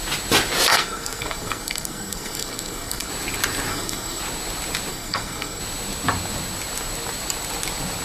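Sparse light clicks and ticks over quiet room tone, the two loudest close together about half a second in, with a faint steady high whine underneath.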